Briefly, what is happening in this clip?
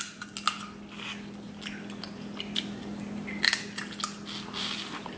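Snow crab legs, slick with garlic-butter sauce, being cracked and pulled apart by hand, with wet sucking and chewing as the meat is eaten.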